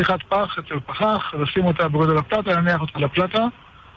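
Speech only: a man talking, with a thin, telephone-like sound, stopping shortly before the end.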